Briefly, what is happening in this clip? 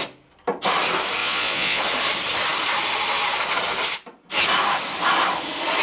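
Compressed-air blow gun blasting debris out of a rusted battery-tray floor pan.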